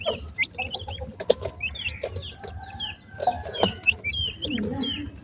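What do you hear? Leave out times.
Three-month-old francolin chicks calling with many short, high, falling chirps and soft clucks all the way through while they peck at dry soil, with scattered light taps and scratches.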